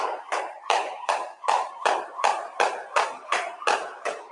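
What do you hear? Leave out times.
Jump rope skipping single unders.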